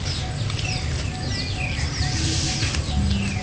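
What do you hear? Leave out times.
Small birds chirping: many short, quick falling chirps, over a low rumble.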